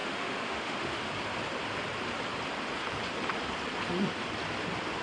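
Rushing river water, a steady even noise.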